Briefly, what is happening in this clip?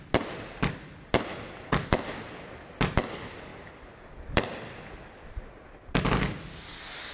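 Red Apple Twister FB2590 Firehawk firework firing a rapid run of shots, with many sharp bangs of launches and breaking stars. Long stretches of steady hiss come from the breaking effects.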